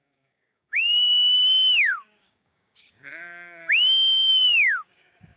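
A person whistling to call a flock of sheep: two long whistles, each gliding up, holding one pitch and falling away, about three seconds apart. A short sheep bleat comes between them.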